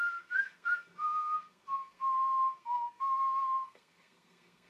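A person whistling a short tune of about nine notes, starting near 1.4 kHz and drifting lower, the later notes held longer; the whistling stops about four seconds in.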